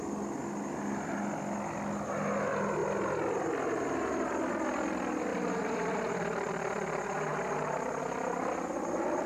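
Aircraft flying past low with a steady engine drone that grows louder about two and a half seconds in, with a sweeping, phasing whoosh as it passes. A pulsing low engine tone drops in pitch about midway as it goes by.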